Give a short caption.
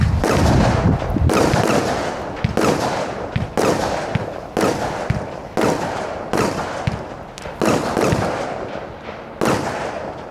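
Zeus Fireworks Icon 209-shot compound cake firing.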